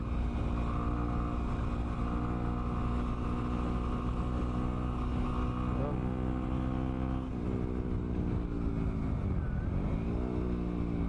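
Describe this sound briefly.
Motorcycle engine running while under way, heard from the rider's position.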